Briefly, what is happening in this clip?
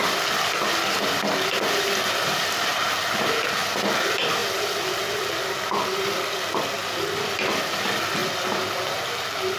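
Onions and ginger paste frying in hot oil in a pressure cooker pot, sizzling steadily, while a wooden spatula stirs and knocks against the pot in short clicks.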